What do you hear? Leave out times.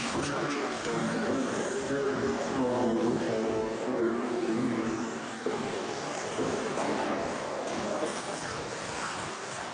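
Electric 1/10-scale RC buggies racing on an indoor carpet track: high-pitched motor whines rising and falling as they accelerate and brake, over tyre noise and the echo of a large hall. A murmur of voices runs underneath.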